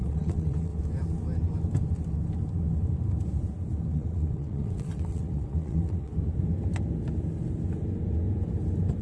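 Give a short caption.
Road and engine noise inside a moving car's cabin: a steady low rumble while driving a winding mountain road.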